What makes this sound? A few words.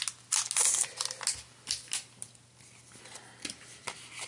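booster pack wrapper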